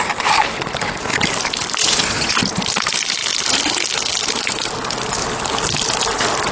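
Scissors crunching through a sea urchin's shell around its mouth: a run of irregular crunches and clicks. Seawater pours out of the opened shell.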